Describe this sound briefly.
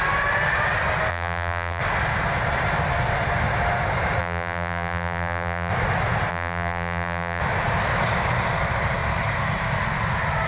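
Rolls-Royce Trent 1000 turbofans of a Boeing 787-8 at takeoff power: loud, steady jet noise with a few gliding whines early on.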